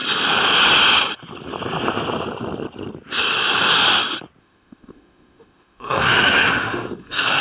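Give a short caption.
A commercial diver breathing through a surface-supplied diving helmet, heard over the dive comms.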